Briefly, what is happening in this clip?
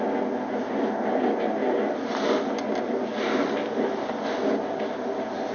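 Steady rumbling noise like a vehicle in motion, thin and muffled as on a small body-worn recorder.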